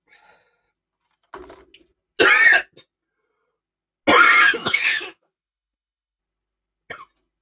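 A man coughing and clearing his throat, his throat set off by the heat of hot chilli ramen broth: one sharp cough about two and a half seconds in, then a longer double cough a couple of seconds later.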